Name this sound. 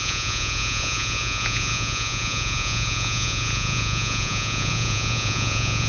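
car engine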